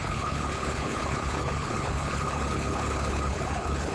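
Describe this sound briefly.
Yamaha scooter's engine running steadily while being ridden.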